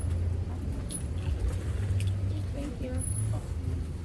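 Low, steady rumble of road traffic, with faint voices and a few light clicks.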